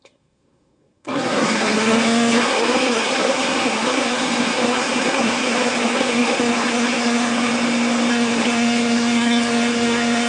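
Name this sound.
blender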